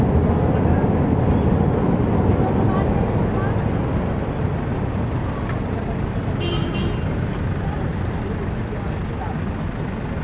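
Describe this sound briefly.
Busy street ambience: car and motorcycle engines running and passing close by, with voices of people on the sidewalk.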